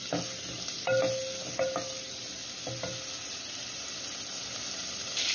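Green chillies sizzling in hot oil in a clay pot, stirred with a wooden spoon that knocks against the pot's side about five times, each knock with a short ringing tone. The sizzle grows louder and fuller near the end.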